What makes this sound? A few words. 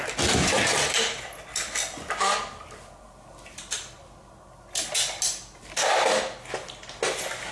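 cat toy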